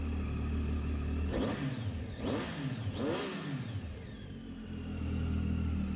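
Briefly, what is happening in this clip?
Triumph Tiger 800 XC's three-cylinder engine idling steadily through a Scorpion aftermarket exhaust.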